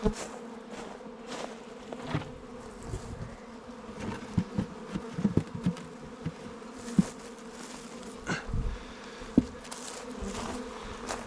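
Freshly hived package honeybees buzzing in a steady hum around the hives. Scattered knocks and clatter come through it as the wooden hive covers and boards are set in place.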